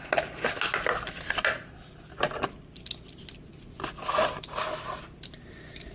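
Plastic blister packaging crackling and crinkling as a die-cast toy truck is pulled free of it, a dense run of sharp crackles for about two seconds. Then a few light clicks and rustles of handling.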